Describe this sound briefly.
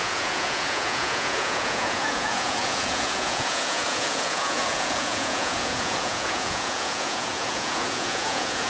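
Waterfall plunging down a rock face into a shallow pool: a loud, steady rush of falling water.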